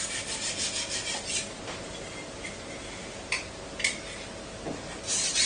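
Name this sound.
knife sharpening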